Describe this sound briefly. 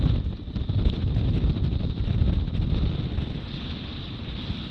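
A small motorboat with an outboard motor running through choppy water, wind buffeting the microphone and spray rushing past the hull, with a few knocks as the hull meets waves.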